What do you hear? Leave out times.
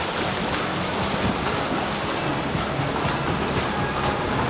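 Swimmers splashing through freestyle laps in an indoor pool: a steady wash of churning water noise.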